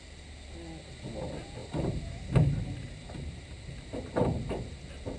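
A few irregular knocks and clicks, the loudest about two seconds in, over a faint low rumble of wind on the microphone.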